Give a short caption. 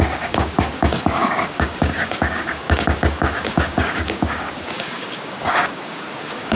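Apple Pencil tip tapping and writing on an iPad Pro screen covered with a paper-like matte protector: scattered light taps and short scratchy strokes.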